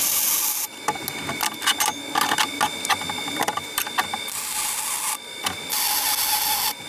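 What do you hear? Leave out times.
MIG welding on square steel tubing with a Lincoln Electric 210MP.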